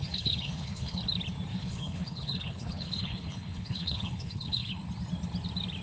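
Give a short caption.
A flock of lesser whistling ducks calling.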